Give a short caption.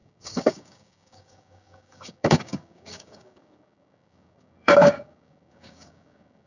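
Firewood logs clunking against each other as they are handled and set down on a woodpile.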